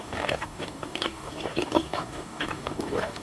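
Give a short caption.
Close-miked eating of wide potato noodles in a spicy soup: steady wet chewing and smacking.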